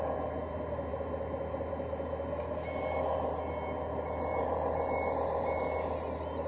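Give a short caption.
A 1/14 scale Komatsu WA470 RC wheel loader running with a steady whine that slowly rises and falls in pitch.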